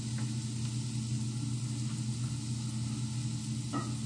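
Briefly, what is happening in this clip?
Chicken sizzling as it fries in a pan, over a steady low hum, with a couple of light knocks from handling things on the counter.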